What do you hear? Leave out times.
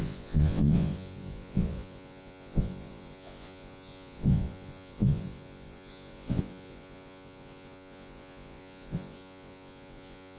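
Steady electrical mains hum from the sound system.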